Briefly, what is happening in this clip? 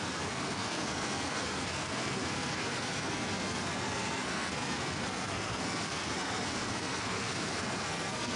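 Fast creek cascading in whitewater over boulders: a steady rush of water.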